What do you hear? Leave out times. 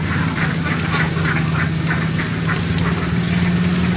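Domestic ducks quacking in quick runs of calls, over a steady low machine hum.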